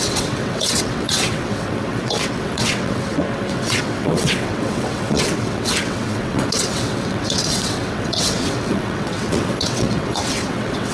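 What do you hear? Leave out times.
Metal ladle stirring powdered seasoning salt in a large stainless steel bowl.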